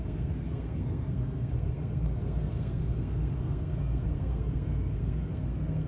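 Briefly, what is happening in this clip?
Steady low rumble of a store's background noise, with a faint steady hum above it.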